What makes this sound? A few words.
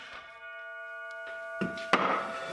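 miter saw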